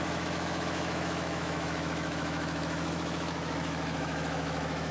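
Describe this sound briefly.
Someca 1300 DT tractor's six-cylinder diesel engine running as it drives.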